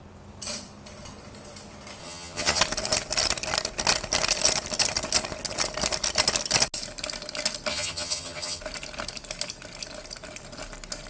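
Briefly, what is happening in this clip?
Ice cubes clattering and clinking in bursts as they are scooped from a stainless-steel ice bin and tipped into a glass mixing glass.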